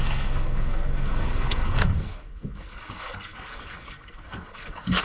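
A boat's outboard motor running with a steady low hum, which drops away about one and a half seconds in, leaving a much quieter background.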